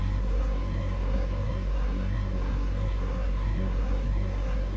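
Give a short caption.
Steady low machine hum with a constant mid-pitched tone over it, unchanging in level and pitch.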